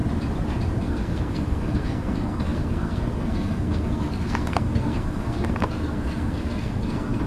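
Hampton Bay Miramar ceiling fan running with a steady low hum, under a regular light ticking about twice a second, with a couple of sharper clicks past the middle.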